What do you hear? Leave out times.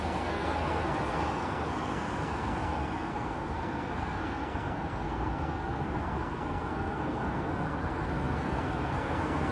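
Dense city street traffic.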